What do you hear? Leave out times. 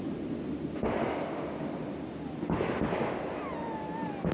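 Aerial fireworks shells bursting.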